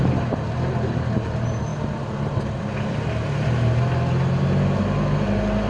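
Old Mitsubishi L300 pickup's engine running steadily under a heavy load, heard from inside the cab as it drives along. Its note shifts slightly about four and a half seconds in.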